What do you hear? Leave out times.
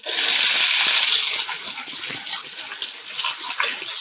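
Mustard seeds crackling and popping in hot oil with cumin and dried chillies, a tempering that has reached popping heat.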